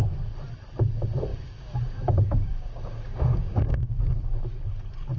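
Six-person outrigger canoe under way at race pace: paddle blades splashing and water rushing along the hull, with splashes every second or so. Under them runs a heavy, steady wind rumble on the microphone.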